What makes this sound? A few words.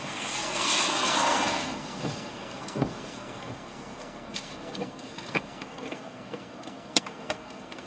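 ambient rumble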